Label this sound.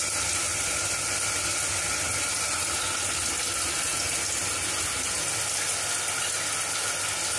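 water tap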